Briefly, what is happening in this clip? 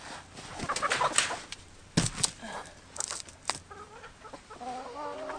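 Chickens clucking.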